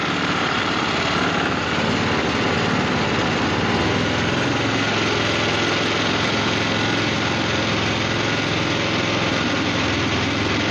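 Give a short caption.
Small gasoline engine running loud and steady, driving a cassava grater that grinds peeled cassava into pulp.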